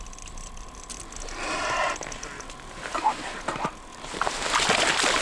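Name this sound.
clothing rustle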